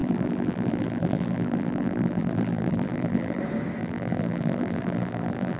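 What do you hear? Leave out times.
An articulated Tatra tram comes nearer and passes close by on street track.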